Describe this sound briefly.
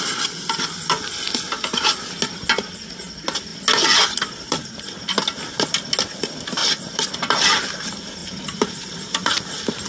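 Metal ladle stirring food in a metal cooking pot, with irregular clinks and scrapes against the pot's sides and rim.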